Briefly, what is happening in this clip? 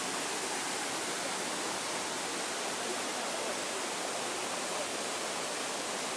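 Waterfall on a mountain stream, water cascading over boulders in a steady, unbroken rush.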